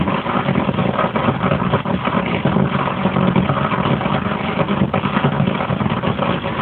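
Wind rushing and buffeting over the microphone: a steady rough noise with frequent small crackles.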